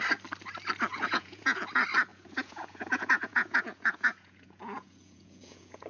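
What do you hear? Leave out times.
Domestic ducks quacking in rapid, excited runs of calls.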